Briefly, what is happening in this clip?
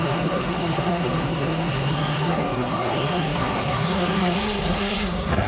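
Quadcopter drone's motors and propellers whining at a steady pitch.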